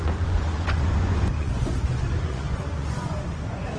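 Low rumble of road traffic, with a few light footsteps knocking on stairs in the first second and a half; the rumble eases after that.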